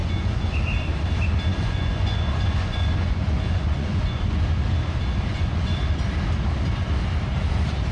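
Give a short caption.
Coal train hopper cars rolling past on the rails: a steady low rumble, with a thin high-pitched squeal that comes and goes.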